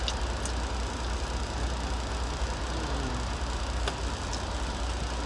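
Steady low rumble of an idling truck engine, heard inside the cab, with a few faint clicks.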